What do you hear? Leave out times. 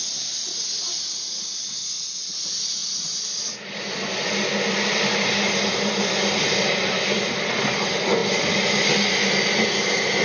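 A small narrow-gauge steam locomotive hisses loudly as it vents steam while pulling out of a tunnel.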